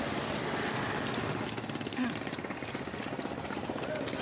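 Small motorcycle engine idling with a rapid, steady putter, and a brief thump a little over two seconds in.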